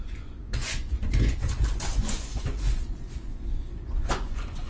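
Cardboard trading-card box being opened and handled, with its foil-wrapped pack inside: irregular rustling, scraping and crinkling. The busiest stretch comes about half a second in and lasts roughly a second and a half, and single sharp handling noises follow near the end.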